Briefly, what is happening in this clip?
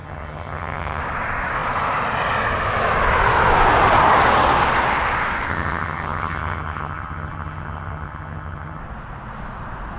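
Boeing 767-300 freighter's twin jet engines whining at taxi power as it taxis onto the runway.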